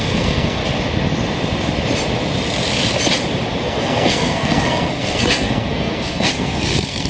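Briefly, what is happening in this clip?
A freight train of Taki 1000 gasoline tank wagons rolling past as it pulls out. A steady rolling rumble, with irregular sharp clacks as the wheels cross rail joints.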